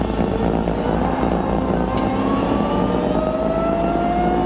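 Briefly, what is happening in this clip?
BMW E92 M3's 4.0-litre V8 heard from inside the cabin under hard track driving: the engine's pitch rises in long sweeps as it pulls through the gears and drops back several times on braking and downshifts.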